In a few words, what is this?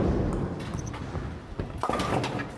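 bowling pins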